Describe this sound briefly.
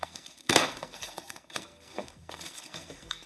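Cardboard shipping box being pulled open by hand.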